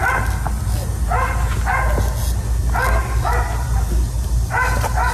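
Geese honking in four short runs of quick calls, about a second and a half apart.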